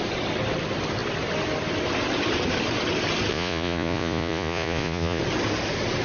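Tour boat's engine running steadily, mixed with wind and sea water rushing and splashing around the hull.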